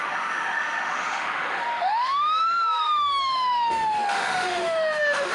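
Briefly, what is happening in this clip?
Fire truck sirens wailing several times as the engines pass. Each wail winds up quickly and slides slowly back down. Short blasts of steady horn tones sound in between.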